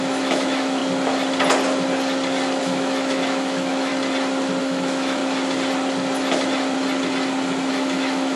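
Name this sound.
label printer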